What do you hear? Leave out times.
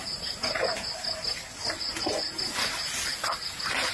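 Insects trilling in the jungle, a steady, rapidly pulsing high buzz, with scattered short rustles and snaps close by.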